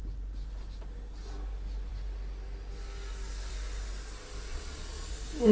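Marker pen writing on a whiteboard: faint, short strokes of the felt tip on the board, over a steady low electrical hum.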